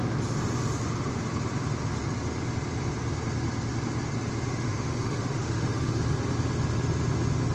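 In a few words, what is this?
truck engine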